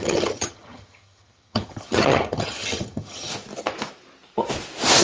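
Cardboard kit boxes sliding out of a cardboard shipping carton, scraping against it in three rubbing bursts with short pauses between.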